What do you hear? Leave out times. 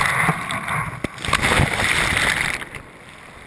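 Surf washing around a camera held in the shallows, heard muffled and bubbling from underwater.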